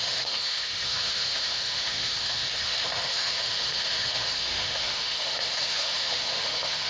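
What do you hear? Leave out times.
Steady sizzle and crackle of foli (featherback) fish pieces frying in hot mustard oil in an aluminium kadai, with scattered spatter pops.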